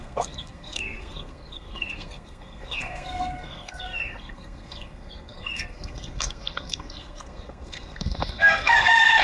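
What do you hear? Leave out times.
Chickens clucking and a rooster crowing.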